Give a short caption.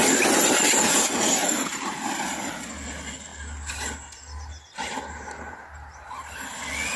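Large-scale off-road RC cars running on a dirt track: motors whining and revving, loudest in three passing rushes.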